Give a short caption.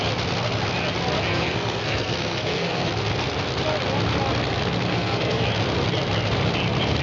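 An engine idling steadily, with indistinct voices over it.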